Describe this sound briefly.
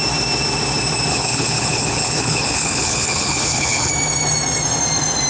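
Candy front-loading washing machine spinning its drum.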